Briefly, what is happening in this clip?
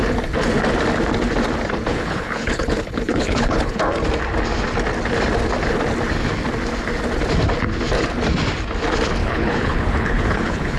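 2019 Giant Trance E+ 2 electric mountain bike riding downhill on a dirt trail: wind buffets the microphone and the tyres and frame rattle steadily.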